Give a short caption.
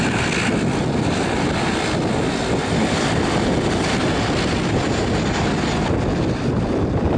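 Bombardier Global Express business jet on landing approach, its twin rear-mounted Rolls-Royce BR710 turbofans giving a loud, steady jet rush as it passes close.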